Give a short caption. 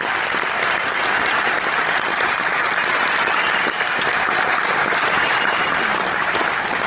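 Large arena audience applauding: dense, steady clapping from many hands.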